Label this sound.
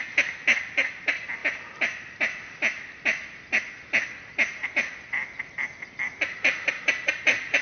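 duck call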